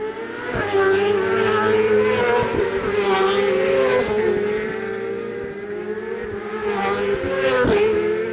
Jacksons Ln, Scarborough, UK - olivers mount road racing 2021 ...
bob smith spring cup ... 600cc Group A qualifying ... luhd pm-01 mics to zoom h5 ...
22 May 2021, ~12:00